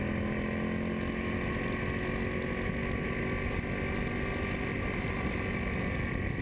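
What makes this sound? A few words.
motorcycle engine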